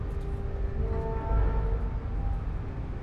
Plänterwald, Berlin, Germany - standing still, rain
forest path, few raindrops, standing under high bush, little girl of great laughter with tiny basket in her hand and her father join, sounds of cement factory, turning wheel, screams of people, winds
Sonopoetic paths Berlin